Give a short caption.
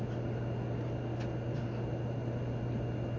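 Steady low hum and rumble inside a 100 Series Shinkansen passenger car as the train rolls slowly along the platform and comes to a stop, with a faint steady high whine and a few light clicks.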